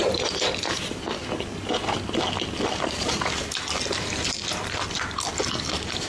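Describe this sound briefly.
Close-miked eating of spicy snails: chewing and biting into snail meat, with the shells and plastic-gloved fingers handled, heard as a dense run of small clicks.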